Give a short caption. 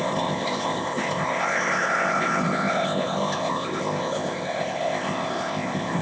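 Telehandler's diesel engine running steadily at idle, a constant hum.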